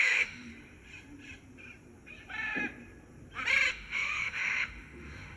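Macaw squawks: a loud call at the start, a few softer ones, another about two and a half seconds in, then three in quick succession around four seconds.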